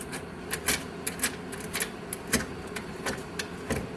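Irregular light metallic clicks and ticks from a small wrench working the retaining nut onto a dash toggle switch's threaded bushing, about a dozen in all.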